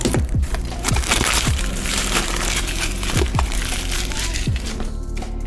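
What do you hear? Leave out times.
A plastic trading-card pack wrapper crinkling and being torn open.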